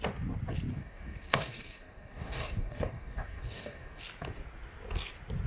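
Flexible solar panel being peeled off a roof against strong double-sided adhesive tape, with a razor blade cutting under the edge: a series of sharp crackles and tearing sounds, about one or two a second, as the tape lets go and the thin panel flexes. The loudest crackle comes about a second in.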